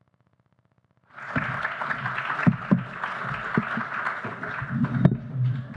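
Audience applauding, with the clapping starting about one and a half seconds in after a silent gap.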